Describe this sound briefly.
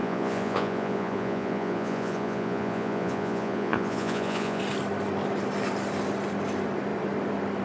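Steady background hum under a handful of light, sharp clicks and clinks of a small spoon against a plastic tub of fish roe.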